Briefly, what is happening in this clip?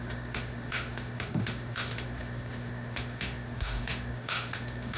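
Ground pork being slapped from palm to palm to shape a burger patty.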